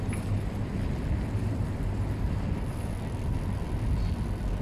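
Steady low rumble of wind buffeting the microphone of a camera on a moving bicycle, over general city-street traffic noise.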